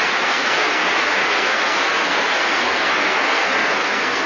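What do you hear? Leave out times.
Large arena crowd applauding steadily for a completed vault.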